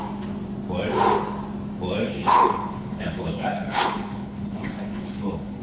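A man breathing hard with effort during a suspended lunge: five short, forceful exhalations and grunts about a second and a half apart, the loudest near the middle, over a steady low hum.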